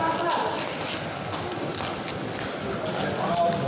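Footsteps on a hard tiled floor at walking pace, about two to three steps a second, over a murmur of voices.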